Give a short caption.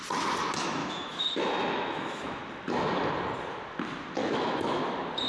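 Tennis rally on an indoor hard court.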